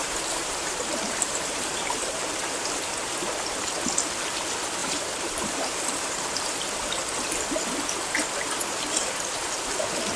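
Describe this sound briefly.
Steady rain falling.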